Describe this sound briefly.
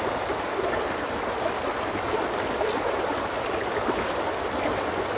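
Forest stream running steadily, a continuous rush of water.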